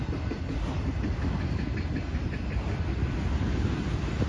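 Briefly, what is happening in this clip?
Freight train of enclosed autorack cars rolling past close by: a loud, steady rumble of steel wheels on rail with repeated clicks as the wheels cross rail joints.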